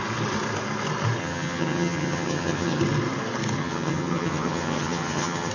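Model Class 57 diesel locomotive running around a model railway track: a steady low rumble from its motor and wheels on the rails, with a few faint ticks.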